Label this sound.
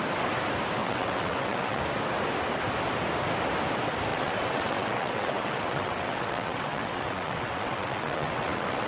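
ocean waves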